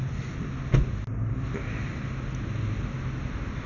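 A steady low mechanical hum over outdoor traffic and wind noise, with one sharp click about a second in.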